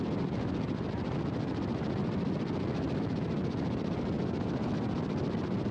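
Car driving through a road tunnel: steady tyre and engine noise.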